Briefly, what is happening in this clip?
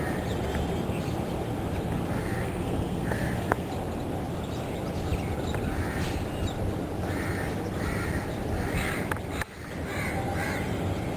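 Crows cawing again and again, with quick series of higher bird chirps later on, over a steady low rumble of city background noise.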